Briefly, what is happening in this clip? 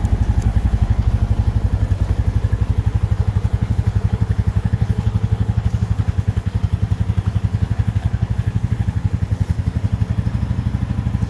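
Honda Rubicon 520 DCT ATV's single-cylinder engine running on its stock exhaust, mostly at a steady idle.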